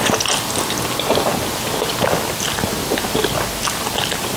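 A person slurping up a mouthful of rice noodles about half a second in, then chewing with a string of small wet clicks and smacks, picked up close by a clip-on microphone.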